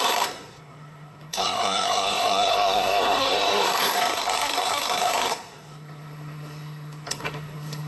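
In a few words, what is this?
ticker timer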